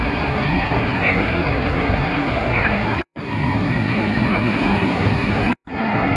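Road traffic on a city street: a steady rush of passing cars, with a short falling chirp heard twice in the first half. The sound drops out abruptly twice.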